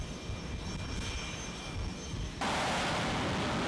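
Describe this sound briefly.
Jet aircraft engines running on a carrier deck.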